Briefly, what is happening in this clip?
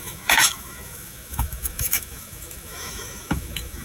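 Light plastic clicks and taps of an acrylic stamp block and ink pad: a few scattered clicks.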